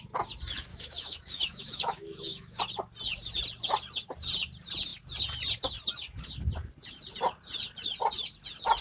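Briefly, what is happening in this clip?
Chicken clucking in short, repeated calls, over dense high-pitched chirping that carries on throughout.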